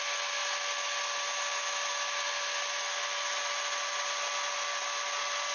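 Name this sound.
chainsaw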